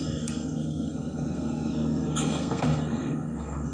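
A steady low background hum with a few faint clicks, and one sharper tap about three seconds in, as a hot glue gun is set down on a wooden worktable while a satin ribbon leaf is handled.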